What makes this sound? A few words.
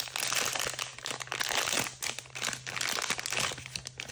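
packaging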